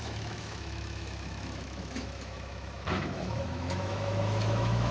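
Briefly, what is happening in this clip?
JCB 3DX backhoe loader's diesel engine running, revving up and dropping back several times as the front loader bucket lifts and digs sand.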